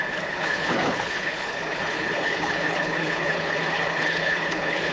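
Fishing boat's engine running steadily, a constant drone with a steady high whine above it.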